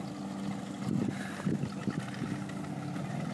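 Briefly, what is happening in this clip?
Small motorcycle ridden in tight circles, its engine revving up and down.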